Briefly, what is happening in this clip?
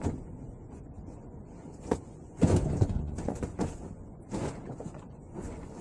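Forearms and hands knocking and sliding against the taped arms of a self-made Wing Chun dummy during slow drills: scattered soft thuds and a few sharper knocks, with rubbing and clothing rustle between.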